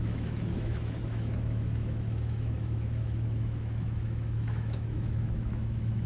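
Steady low drone of marine diesel machinery: yachts' engines and generators running close by.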